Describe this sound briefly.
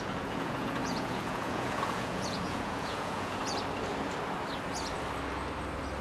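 Street ambience.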